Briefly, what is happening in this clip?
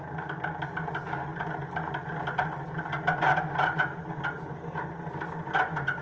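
A steady low machine hum with faint scattered clicks and clatter.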